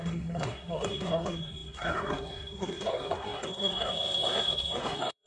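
Metal spoon stirring thick mango rabdi in a steel pan, in repeated soft strokes about two or three a second. A faint steady high-pitched tone runs underneath.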